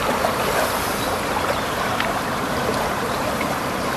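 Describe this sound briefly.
Steady outdoor background noise, an even hiss-like wash.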